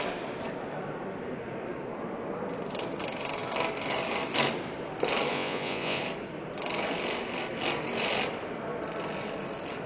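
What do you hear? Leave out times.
Gouge cutting a spinning wooden blank on a wood lathe.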